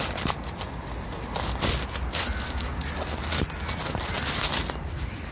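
Four scattered sharp clicks and crunches, as of gravel stones knocking, over a steady low rumble.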